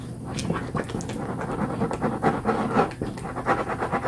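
Wet squelching and crackling of a still-runny glue, baking soda and contact solution slime mixture being squeezed and stirred by hand in a bowl, loudest about halfway through.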